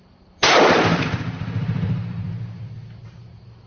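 One shot from a Hatfield single-barrel break-action 12-gauge shotgun firing a 1-ounce rifled slug, about half a second in. The sharp report echoes under the range roof and fades away over the next two seconds or so.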